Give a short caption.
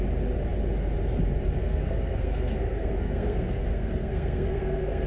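Paris Métro MP05 rubber-tyred metro train running through a tunnel, heard from inside the car: a steady rumble of running noise.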